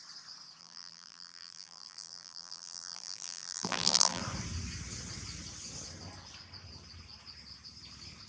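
Insects chirring steadily in a high, rapidly pulsing trill. About four seconds in there is a brief loud crackle, followed by a low rumble.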